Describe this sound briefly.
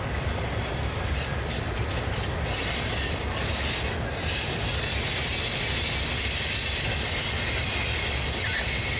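Cars of a heavy Union Pacific freight work train rolling steadily across a steel trestle on a steep downgrade, wheels clicking over the rail and squealing high-pitched.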